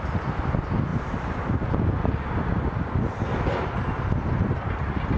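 Steady outdoor rumble of wind buffeting the microphone over distant traffic and heavy demolition machinery, with two brief hissy swells in the middle.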